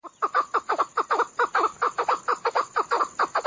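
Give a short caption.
Chukar partridge calling.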